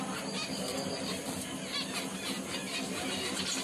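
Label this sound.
finch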